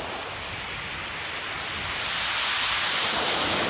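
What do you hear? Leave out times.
Sea waves breaking and washing over a shingle beach: a steady hissing wash that eases off.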